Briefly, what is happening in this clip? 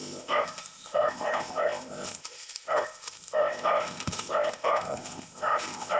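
Dogs barking and yelping at a cornered monitor lizard.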